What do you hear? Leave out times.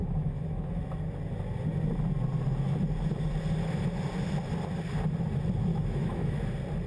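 2011 Subaru WRX's turbocharged flat-four engine running hard while driving fast over gravel, with road and wind noise over it. The sound is loud and steady.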